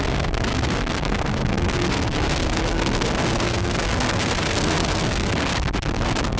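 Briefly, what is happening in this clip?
Sport motorcycle at speed.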